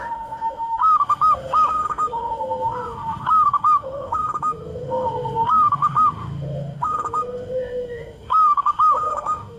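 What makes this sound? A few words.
zebra dove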